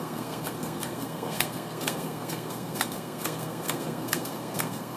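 Grooming shears snipping the dog's coat under the chin and head: faint, crisp snips about two a second.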